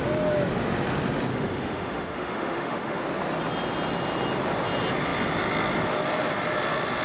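Steady din of busy city street traffic: a dense, even wash of engine and tyre noise.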